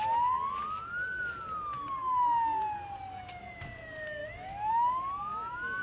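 Vehicle sirens wailing, the pitch rising over about a second and a half and falling more slowly over about three seconds. A second siren joins out of step near the end.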